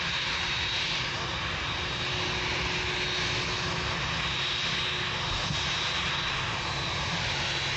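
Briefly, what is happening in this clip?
Boeing 787 jet engines at low taxi power: a steady whine over a broad hiss.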